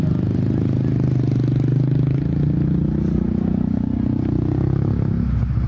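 Motorcycle engine running, its pitch rising slowly for several seconds and then dropping away about five and a half seconds in.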